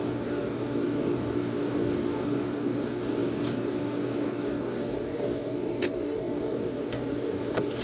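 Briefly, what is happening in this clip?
Steady hum of the pool pump's electric motor running, with a few light clicks of a screwdriver working on the heater's metal panel.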